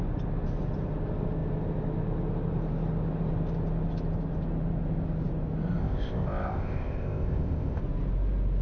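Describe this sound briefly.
Heavy truck's engine running steadily, heard from inside the cab as it drives off.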